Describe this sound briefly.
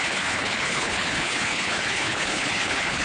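Small jungle waterfall pouring onto rocks: a steady, unbroken rush of falling water.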